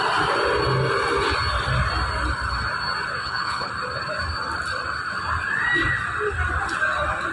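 Steady background ambience of an open-fronted food stall: an even noise with faint, scattered low thumps and no single sound standing out.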